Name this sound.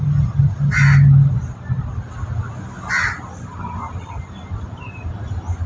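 crow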